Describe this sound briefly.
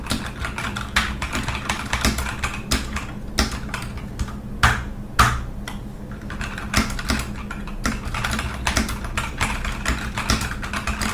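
Fast typing on a GK61 60% mechanical keyboard.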